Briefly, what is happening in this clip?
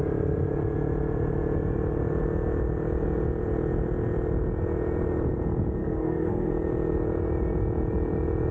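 Kawasaki Ninja 250R's parallel-twin engine running through an aftermarket header and exhaust at a fairly steady engine speed while riding.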